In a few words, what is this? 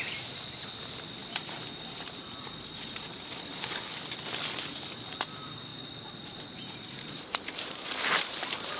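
insect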